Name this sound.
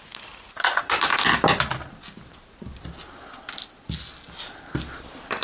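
screwdriver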